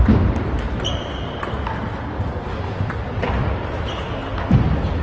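Table tennis rally: the plastic ball clicking off bats and table, with low thuds of footsteps and two short shoe squeaks on the wooden floor, about a second in and about four seconds in.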